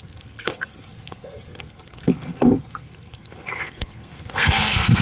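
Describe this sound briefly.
Small clicks and knocks of fishing tackle.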